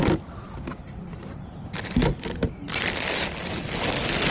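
A sharp knock, the loudest sound, then a smaller one about two seconds in, as things are handled in a cardboard box of plastic coffee cans. From about three seconds in, a black plastic garbage bag rustles and crinkles steadily as it is pulled about.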